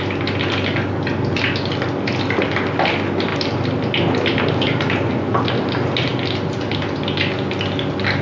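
Cornflake-crumbed chicken drumsticks deep-frying in hot oil: a steady sizzle with frequent small pops and crackles.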